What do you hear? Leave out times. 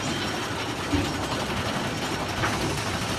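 Big Thunder Mountain Railroad mine-train roller coaster running on its track, heard from on board the train: a steady, dense mechanical rattle and clatter from the cars and wheels.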